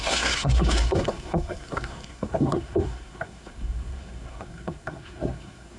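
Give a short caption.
Irregular knocks, clicks and rustling of fishing gear being handled aboard a kayak.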